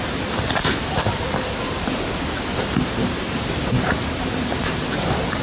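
Cardboard jigsaw puzzle pieces handled on a tabletop: faint, scattered taps and small scrapes as pieces are picked up and pressed into place, a few taps slightly louder near the end.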